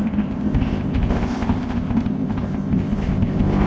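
Dennis Dart SLF bus under way, heard from inside the rear of the saloon: engine and cooling fan running with a steady droning tone over road noise. The tone steps up in pitch near the end.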